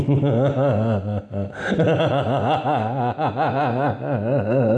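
A man's long, unbroken mad laugh, put on as a horror-villain cackle, its pitch wobbling quickly up and down.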